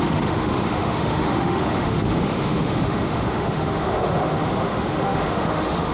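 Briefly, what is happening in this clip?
Airbus A321 jet engines at taxi power as the airliner rolls past.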